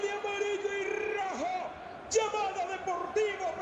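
Football radio commentator's long, drawn-out goal shout ('gooool'), a loud voice held on one high pitch and picked up again strongly about two seconds in.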